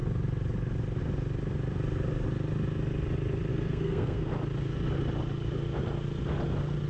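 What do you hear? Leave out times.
Motorcycle engine running steadily at cruising speed, heard from the rider's own bike along with wind and road noise.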